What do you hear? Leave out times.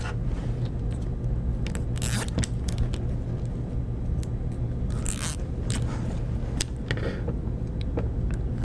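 Nylon zip ties being threaded and pulled through their heads around linear bearings on acrylic plates: irregular plastic clicks and short ratcheting rattles, over a low steady hum.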